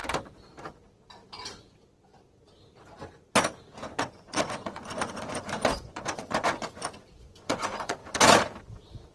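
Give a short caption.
Steel hex-key rods clinking and rattling against each other and a metal-topped workbench as they are handled and sorted, in irregular bursts of sharp metallic clicks.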